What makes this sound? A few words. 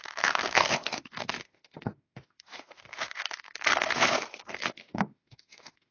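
card pack wrapper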